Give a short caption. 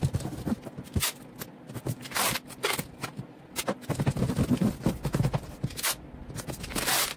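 A large cardboard shipping box being assembled and sealed with packing tape by hand: cardboard scraping and rustling, with many short, sharp sounds of tape being pulled and torn.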